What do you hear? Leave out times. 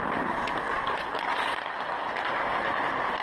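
Ice hockey skate blades gliding and scraping on rink ice, with scattered sharp clicks and knocks.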